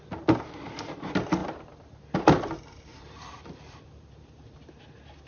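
Handling noise from a wet painted canvas being tilted and set down over a disposable aluminium foil tray: a few short knocks and crinkles in the first half, the loudest about two and a half seconds in, then only faint room tone.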